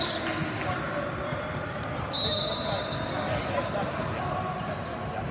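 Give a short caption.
Indoor volleyball in a large, echoing gym: players and spectators calling and talking, with frequent thuds of balls being hit and bouncing on the floor.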